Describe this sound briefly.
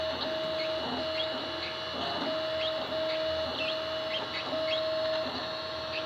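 FDM 3D printer at work: the stepper motors driving the print head whine and chirp in quickly changing tones, with a steady tone that breaks off briefly now and then, over a constant hiss.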